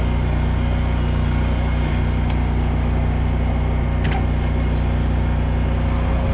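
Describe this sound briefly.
Engine idling steadily, most likely the service truck's engine running to power the crane that holds the wheel hub.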